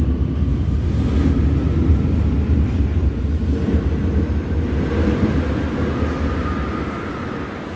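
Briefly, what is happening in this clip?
Seoul Subway Line 9 electric train pulling out of an underground station.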